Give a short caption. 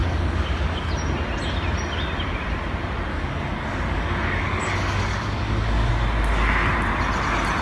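Outdoor ambience over a big city railway yard.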